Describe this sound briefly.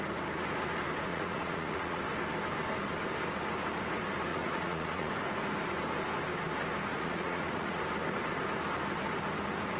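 JR West 223 series 1000 electric train.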